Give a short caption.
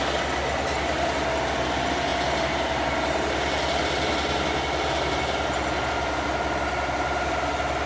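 Vibratory pile-driving hammer running steadily on a corrugated concrete sheet pile as the pile sinks into the ground, a continuous heavy hum and rumble without separate hammer blows.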